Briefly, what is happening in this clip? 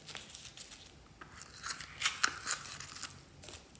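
Soft crinkling and crackling with sharp little clicks as small slime toppings, foam roses among them, are handled and pressed onto a tray of slime.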